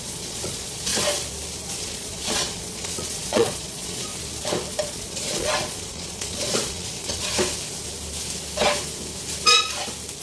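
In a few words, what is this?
stir-frying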